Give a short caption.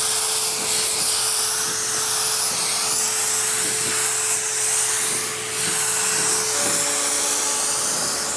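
Gravity-feed automotive spray gun hissing as it sprays clear coat, the hiss swelling and fading with each sweeping pass over the panel.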